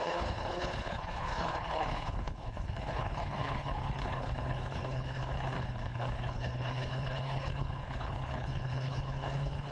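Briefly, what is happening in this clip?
Sport motorcycle engine heard from a camera mounted on the bike.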